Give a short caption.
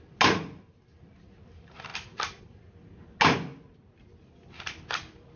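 Manual spring-powered toy Glock 18 BB pistol with a silencer being cocked and fired.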